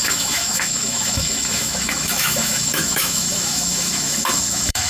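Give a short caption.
Steel mason's trowel striking a concrete cinder block to chip and break it along a scored line: sharp metallic taps, some single and some in quick runs of three or four.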